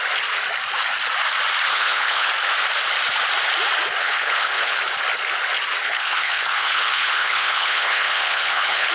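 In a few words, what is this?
stream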